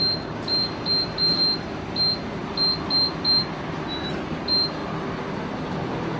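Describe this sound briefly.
Gas pump keypad beeping: short high beeps come in an irregular string as buttons are pressed.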